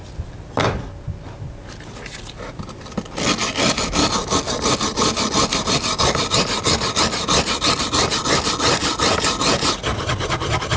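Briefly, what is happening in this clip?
Scattered sharp clicks and taps of small metal screws, parts and tweezers being handled.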